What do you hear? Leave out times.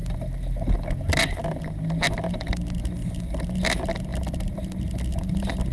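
Child bike trailer rolling along a paved street: a steady low rumble of wheels and wind, broken by sharp rattles and knocks as the frame jolts over bumps.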